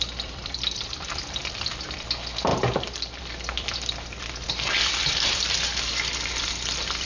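Chicken pieces sizzling and crackling in hot peanut oil in a steel wok, with a brief clunk about three seconds in. The sizzle grows louder about five seconds in as the chicken is stirred with wooden chopsticks.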